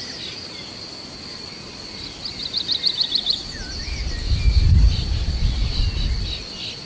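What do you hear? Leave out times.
A songbird singing short, rapid trilled phrases over a continuous high insect drone. Two low rumbling swells come and go.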